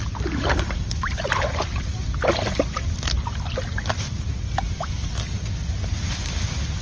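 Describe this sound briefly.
Water splashing and sloshing in short irregular bursts, with scattered small clicks and knocks over a steady low rumble.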